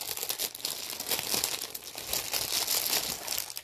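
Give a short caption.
Clear plastic packaging bag crinkling and rustling as hands open it and pull a folded item out.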